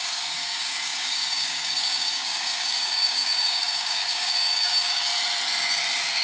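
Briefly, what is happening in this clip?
Bachmann OO-gauge Class 57 model locomotive running with a Howes DCC sound decoder playing a diesel engine sound through its small speaker, together with the whirr of the model's motor and wheels on the track. The sound is steady and thin.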